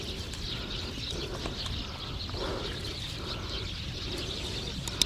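Many small birds chirping continuously in a dense chorus, with one sharp click near the end.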